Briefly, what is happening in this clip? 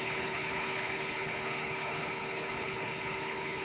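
Yamaha 200 hp two-stroke outboard motor running steadily at speed, holding one even pitch, with water rushing and spraying past the hull.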